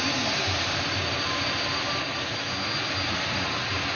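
Steady outdoor background hiss with a faint, constant high-pitched whine running through it.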